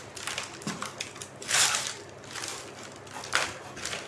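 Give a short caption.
Foil letter balloons crinkling and rustling under a shoe on concrete, with faint shuffling footsteps.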